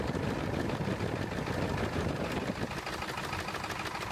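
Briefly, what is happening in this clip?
Ford 7.3 Power Stroke V8 turbo diesel, just started cold, running with its valve cover off in a loud, steady, fast clatter. It is running rough: several injectors are sticking, and cylinders 2, 4 and 8 did nothing in the buzz test.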